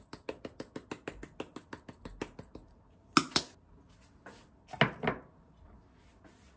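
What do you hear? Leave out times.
Parsley being sprinkled from its container onto a dish.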